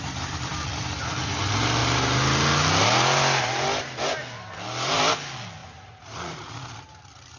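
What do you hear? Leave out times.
Monster truck engine running, a steady drone that climbs in pitch as it revs hard late on.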